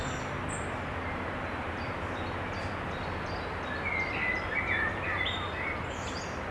Houlgate, France - Birds Houlgate
Birds in a little forest in front of the beach, Houlgate, Normandy, France, Zoom H6